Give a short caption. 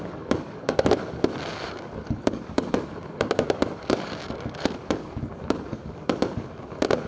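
Fireworks display.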